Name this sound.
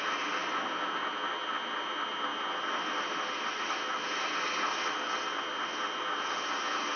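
metal lathe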